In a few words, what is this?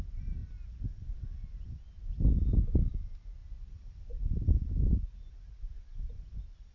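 wind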